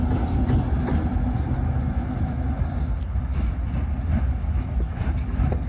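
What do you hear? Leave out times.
ChME3M diesel shunting locomotive running light and moving away: a steady low engine hum that fades, with scattered clicks from the wheels on the rails.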